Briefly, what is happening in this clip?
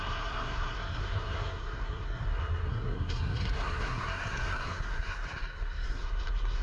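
Downhill skateboard wheels roaring on rough asphalt at racing speed, mixed with heavy wind buffeting on a helmet-mounted camera.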